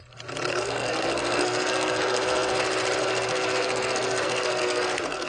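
Film projector running with a rapid, steady clatter and a faint steady hum, as heard under an old film countdown leader. It starts with a click and has a sharp click about four and a half seconds in, then stops just before the end.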